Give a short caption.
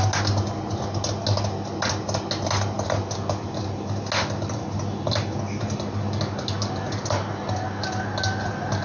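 Thick blended orange-and-lemon pulp poured from a plastic blender jar through a funnel into a large plastic water bottle: a run of small irregular clicks and plops.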